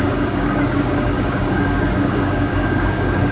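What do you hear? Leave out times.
A steady low mechanical hum with a few constant tones and a faint hiss underneath.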